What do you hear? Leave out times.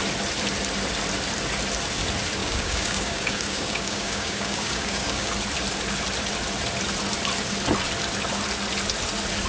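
Heavy rain falling steadily, an even hiss of downpour.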